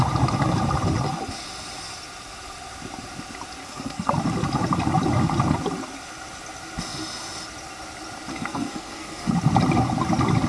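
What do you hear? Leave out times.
Underwater breathing.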